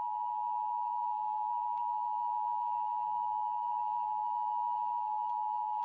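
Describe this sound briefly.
Emergency Alert System attention signal.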